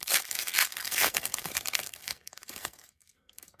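Foil trading-card pack wrapper being torn open and crinkled by hand, a busy crackling for about two and a half seconds that then stops.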